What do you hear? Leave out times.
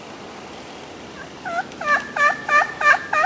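Wild turkey yelping: three runs of about ten quick, evenly spaced yelps, with a few single sharp notes between them.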